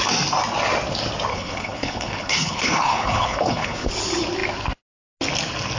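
Metal ladle clinking and scraping against a steel pot as chunks of mutton and potato are stirred and fried in oil, with a few sharp clicks over a faint, steady sizzle.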